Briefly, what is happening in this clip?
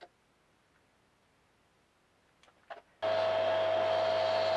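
Metal lathe running and turning a metal part, a steady motor whine with a low hum and the hiss of the cut.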